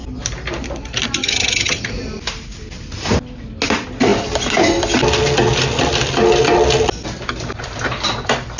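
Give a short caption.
Bicycle workshop sounds: the clicking of a rear hub freewheel ratchet as the wheel and cassette spin in the stand, with mechanical clicks and handling noises. Indistinct voices come and go.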